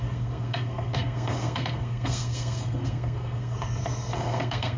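Ballpoint pen ruling lines on graph paper along a plastic ruler, with scattered light clicks and scrapes as the ruler and protractor are shifted. A steady low hum lies underneath.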